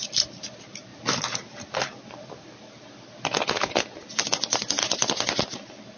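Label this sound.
foil wrapper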